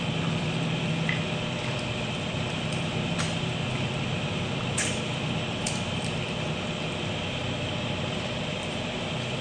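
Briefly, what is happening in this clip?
Close-up eating sounds of a person biting and chewing crisp fried tambaqui fish: wet chewing and mouth sounds, with a few sharp clicks or crunches scattered through.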